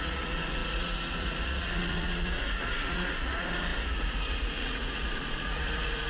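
1971 Ski-Doo TNT 640 snowmobile's two-stroke engine running steadily under way, its pitch shifting a little about two and a half to three and a half seconds in.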